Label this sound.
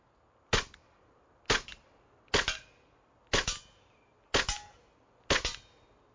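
airsoft pistol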